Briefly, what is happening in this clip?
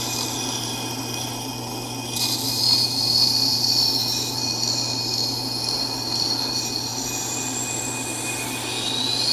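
Tormek sharpener running with a knife blade ground against its CBN wheel: a steady motor hum under a scraping grind with a high whine that shifts in pitch as the blade moves along the wheel.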